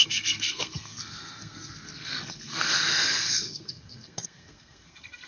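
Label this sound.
goat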